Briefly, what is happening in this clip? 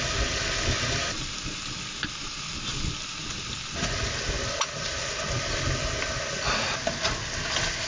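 Food sizzling in a hot pan, with occasional sharp clicks and knocks of utensils against the pan.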